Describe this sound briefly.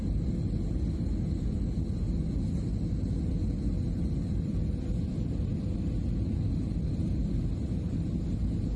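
Steady low rumble inside a jet airliner's cabin on final approach for landing, engine and airflow noise, with a faint steady high whine.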